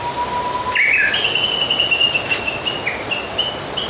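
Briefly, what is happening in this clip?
A small songbird singing over a steady outdoor hiss.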